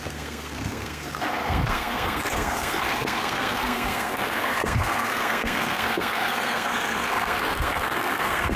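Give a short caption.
A shallow, rocky mountain stream trickling over stones.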